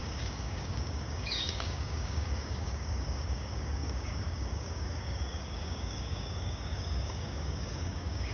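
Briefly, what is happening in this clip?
Insects droning steadily at a high pitch over a low rumble, with a few faint, short bird chirps scattered through, and a couple of sharp clicks.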